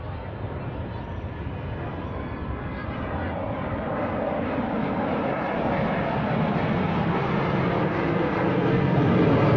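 JF-17 Thunder fighter jet's turbofan engine roaring overhead, growing steadily louder as the jet climbs over the crowd.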